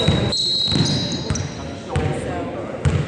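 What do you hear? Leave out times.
Indoor basketball game on a hardwood gym floor: voices calling out, a ball being dribbled, and sneakers giving short high squeaks, all echoing in the hall.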